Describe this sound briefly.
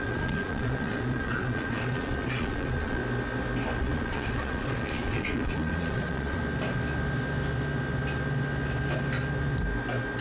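Steady low hum and hiss of background noise, with a steady thin tone and a scattering of faint small clicks.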